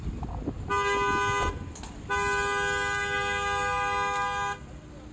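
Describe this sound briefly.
Car horn sounding: a faint toot early on.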